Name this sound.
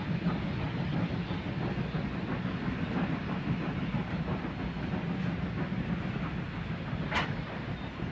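steam train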